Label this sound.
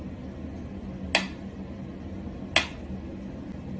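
metronome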